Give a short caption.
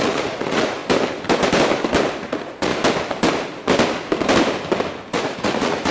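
Aerial fireworks display.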